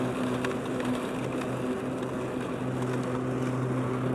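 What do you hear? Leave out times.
Powersmart 80-volt cordless self-propelled lawn mower running steadily while cutting grass and bagging leaves: an even electric hum over the whoosh of its twin blades.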